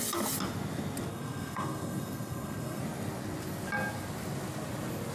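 Onions frying in butter in a stainless-steel pot, a low steady sizzle, while a wooden spoon stirs them and knocks against the pot a few times.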